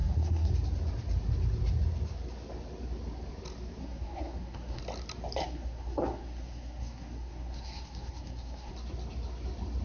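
Felt-tip marker scratching across paper as strokes are drawn, over a low rumble that fades out about two seconds in. A brief squeak stands out about six seconds in.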